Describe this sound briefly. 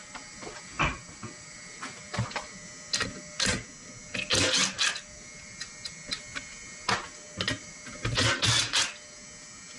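Scattered clicks and clinks of metal parts and tools on an opened Predator 212 engine crankcase.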